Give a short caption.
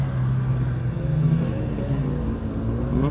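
Several vintage two-stroke snowmobiles running in a slow line, engines idling and blipping.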